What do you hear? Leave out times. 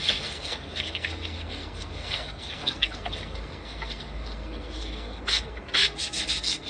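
Gloved hands and a paper towel rubbing and crinkling as they wipe a chicken's foot.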